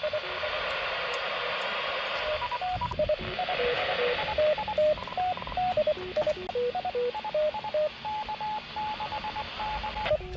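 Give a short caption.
Hidden amateur-radio transmitter's tone signal heard through a direction-finding receiver: a steady string of short beeps at changing pitches, like a simple tune, over radio hiss.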